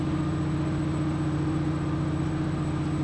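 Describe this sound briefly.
An engine running steadily, a low even hum that holds the same pitch throughout.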